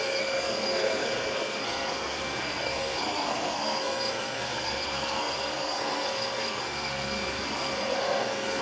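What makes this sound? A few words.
vacuum cleaner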